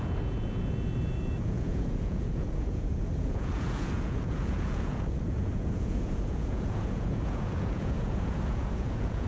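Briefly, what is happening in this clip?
Steady wind rush buffeting the microphone of a camera on a motorcycle moving at road speed, low and even throughout.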